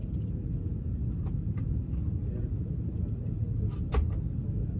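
Steady low hum inside the cabin of a parked Airbus A319 during boarding, with a few light clicks and one sharper knock about four seconds in.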